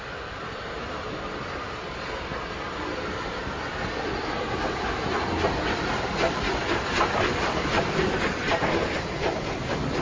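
Rebuilt Bulleid Battle of Britain class three-cylinder Pacific steam locomotive 34053 approaching and passing close while hauling coaches, growing steadily louder. From about halfway a quick, regular run of sharp beats and clicks sets in as the engine and its wheels go by.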